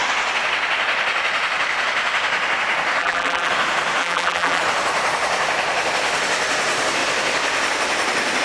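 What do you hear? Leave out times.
C&O 4-8-4 steam locomotive No. 614 under way with a coal train.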